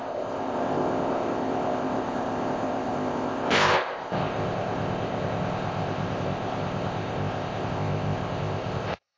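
Two shots from an over-and-under shotgun, one right at the start and one about three and a half seconds in, each a loud, sudden bang. Between and after them a steady noisy background with a faint hum, which cuts off abruptly near the end.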